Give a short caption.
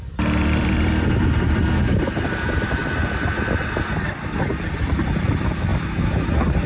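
Hero single-cylinder commuter motorcycle: a few faint clicks and taps.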